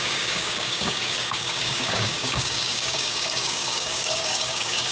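Kitchen tap running steadily into a plastic container of oysters in a stainless steel sink, with a few brief knocks as the oyster shells are handled and scrubbed with a toothbrush.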